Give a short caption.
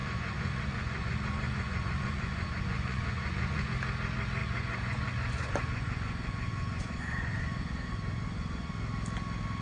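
Engine of the machine moving a shed on wheels, running steadily at an even low pitch with a faint steady whine above it.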